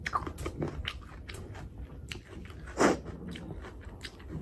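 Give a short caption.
Close-miked mouth sounds of a person eating oily chicken skin curry and rice by hand: chewing, wet lip smacks and finger-licking, in a steady run of short clicks and squelches.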